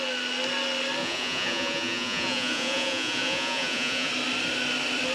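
Electric deep-drop fishing reel's motor running steadily as it winds in line, a high whine over a low hum, with a middle tone that wavers up and down.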